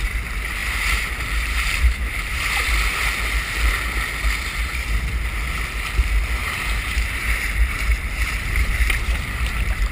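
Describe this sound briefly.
Water splashing and rushing along an Eddyline Raven sea kayak's hull and paddle blade in wind-driven chop, with a steady low wind rumble.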